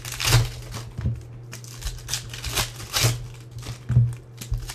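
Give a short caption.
Foil wrapper of a trading-card pack crinkling and tearing in the hands as it is pulled open, in quick irregular crackles.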